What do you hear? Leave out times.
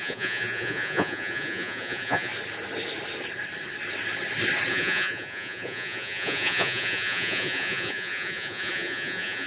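Band saw running and cutting through thick wooden blocks.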